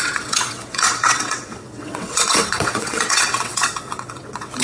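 Plastic measuring cups clacking and rattling against each other as they are handled and sorted, a string of irregular sharp clicks.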